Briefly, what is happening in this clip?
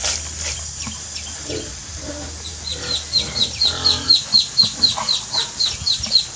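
Duckling peeping.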